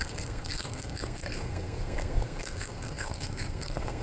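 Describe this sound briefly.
A person chewing and biting food.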